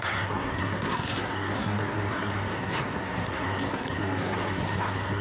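Light clicks and taps of a metal spoon against a plastic tub as crumble is scooped and sprinkled onto cupcakes, with a sharp click just after the start, over a steady low hum.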